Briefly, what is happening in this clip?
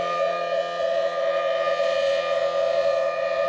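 Federal Signal Thunderbolt 1003 outdoor warning siren sounding a steady full alert at full pitch. Its 5/6-port rotor, driven by a 4M blower, gives a loud two-note chord. The sound swells and fades slightly as the rotating horn turns toward and away from the listener.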